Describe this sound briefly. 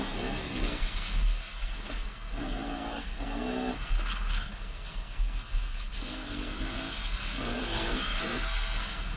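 Motocross bike engine revving under hard riding, its pitch climbing and dropping over and over with throttle and gear changes, heard from a helmet-mounted camera.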